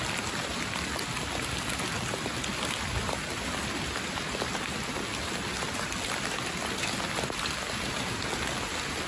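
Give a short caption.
Light summer rain falling.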